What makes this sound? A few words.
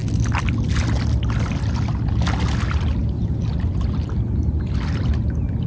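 wading footsteps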